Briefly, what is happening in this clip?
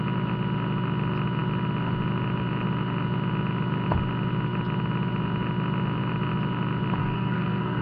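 Steady electrical hum of several pitches over a light hiss, with a few faint clicks.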